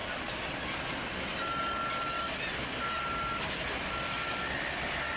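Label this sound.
reversing alarm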